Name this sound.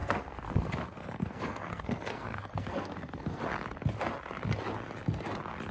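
footsteps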